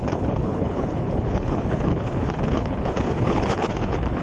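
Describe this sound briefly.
Strong wind buffeting the microphone: a dense, steady low rumble with gusty flutter.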